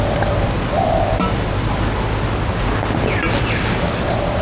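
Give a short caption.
Chickens clucking faintly in short, repeated calls. Between them come occasional sharp clicks and taps of kitchen things being handled.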